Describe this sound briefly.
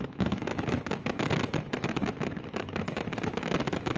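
Aerial fireworks show: shells bursting in rapid succession, a dense, unbroken run of bangs.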